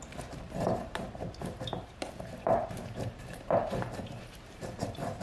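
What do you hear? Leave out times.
Wooden spoon pressing fried tofu pockets down in a stainless steel mesh strainer to squeeze out liquid.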